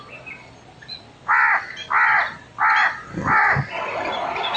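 A crow cawing four times in quick succession, about half a second apart, one and a half to three and a half seconds in. Faint small-bird chirps come before the caws, and a steady rushing noise sets in after them.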